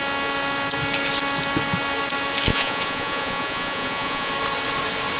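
A steady electrical hum, with a few light clicks and taps of small parts being handled on the workbench, the sharpest about half a second in and another about two seconds in.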